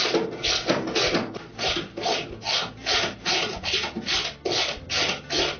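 Socket ratchet working in quick, even back-and-forth strokes, about three rasping clicks a second, as it runs bolts down into the washer's damper base.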